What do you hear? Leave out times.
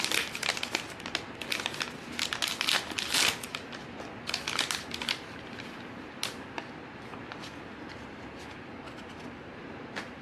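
Blind-box packaging being opened by hand: crinkling and tearing of paper and plastic wrapping, with scattered sharp clicks and taps.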